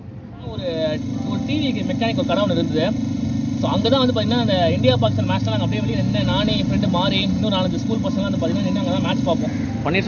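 A man talking over a steady rumble of road traffic, which comes in about half a second in.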